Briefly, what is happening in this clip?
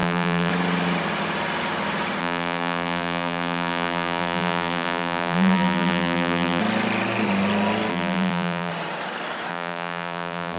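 Sports car engines in street traffic, their revs rising and falling several times.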